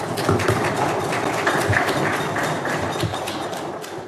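Audience applauding at the end of a talk; the clapping thins out near the end and then cuts off abruptly.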